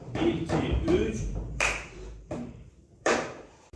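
A slow rhythm of hand claps and taps on a wooden school desk, about six sharp strokes with gaps between them, the one near the end the loudest: the first step of a cup-rhythm pattern, counted 1-2, 1-2-3.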